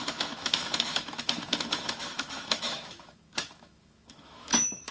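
Manual typewriter typing: a fast run of key strikes for about three seconds, then a few single strikes, then the carriage-return bell dings once near the end, followed by another strike.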